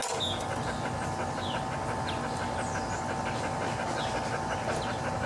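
A single sharp click about a third of half a second in, as the carburetor linkage and fuel-line parts of a Honda lawn mower engine are handled. Behind it, a steady outdoor background with a continuous pulsing buzz and a few faint chirps.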